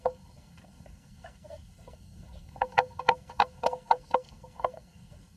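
Wooden bell on a grazing water buffalo's neck clonking in short, irregular runs of hollow knocks, a few at first, then a quick cluster of about a dozen from about two and a half seconds in.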